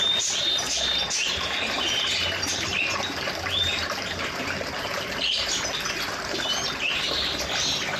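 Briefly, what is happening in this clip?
Many small birds chirping and twittering, a dense run of quick overlapping chirps.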